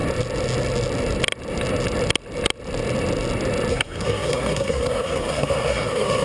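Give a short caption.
Wind rushing over a bicycle-mounted camera at speed on a mountain road, with road rumble underneath; the noise cuts out sharply for a moment many times.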